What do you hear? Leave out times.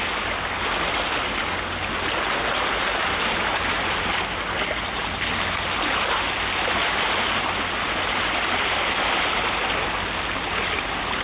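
Steady rushing noise of water and waves, with a low wind rumble on the microphone.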